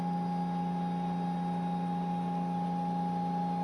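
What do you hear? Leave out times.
Okuma CNC grinder running with its grinding wheel turning: a steady low hum with a steady higher whine over it.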